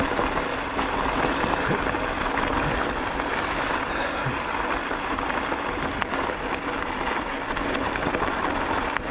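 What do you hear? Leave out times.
Bicycle tyres rolling over a loose gravel dirt road, giving a steady rumble of tyre and road noise.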